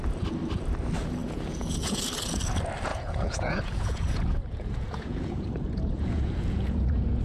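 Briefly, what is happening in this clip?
Wind buffeting the microphone with a steady low rumble. Over it come a few short rustling bursts and brief splashes as a hooked largemouth bass is reeled in at the surface and landed on the rocky bank.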